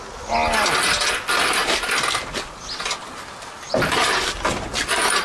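Engine hoist loaded with a Ford 400 V8 and its C6 transmission being rolled back out of the truck: metal rattling, clanking and squeaking from the casters, boom and chain, in two spells, about a second in and again about four seconds in.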